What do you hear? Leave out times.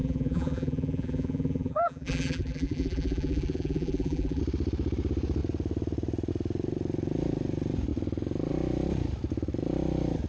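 Husqvarna TE 449's single-cylinder four-stroke dirt bike engine idling.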